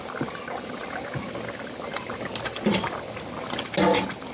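Curry simmering faintly in a pot, with a few light clicks, then a sharp clank about four seconds in as fish is scraped from a metal bowl into the pot with a spoon.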